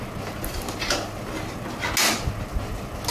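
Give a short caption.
Scattered light knocks and clicks of hardware and plastic cases being handled on a tabletop, a few of them sharp.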